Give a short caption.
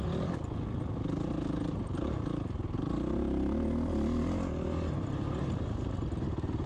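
Honda CRF450 four-stroke single-cylinder dirt bike engine running hard under race throttle, its pitch rising and falling constantly as the rider gets on and off the gas, with occasional short clatters.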